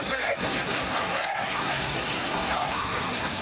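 Busy city street sound: several indistinct voices talking over a steady wash of traffic noise.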